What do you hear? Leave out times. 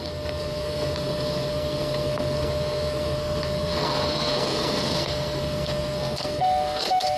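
A 2010 Ford Expedition's ignition switched on with the engine not running.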